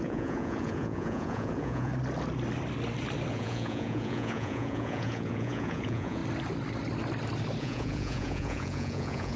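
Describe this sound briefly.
A motor vehicle's engine running as it moves through floodwater.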